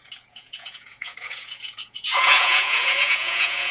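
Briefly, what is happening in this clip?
Tamiya Mammoth Dump Truck RC model's electric motor and gear drivetrain running with the model on its back and its wheels in the air, in three stretches. Each has a whine that rises to a steady pitch, holds, and falls as the drive slows, over a loud whirring gear noise. Faint clicks come before and after.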